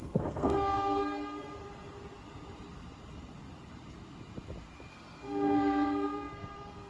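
Electric commuter train's multi-note horn sounding two long blasts a few seconds apart as the train moves away, over a low rumble.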